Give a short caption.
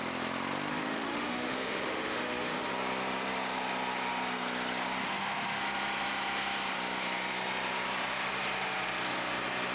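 Allis-Chalmers HD5 crawler loader's Detroit Diesel 2-71 two-stroke engine running steadily as it works.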